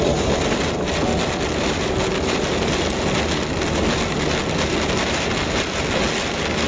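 Rain falling on a car's windshield and body, heard from inside the cabin as a steady hiss over low road and engine noise.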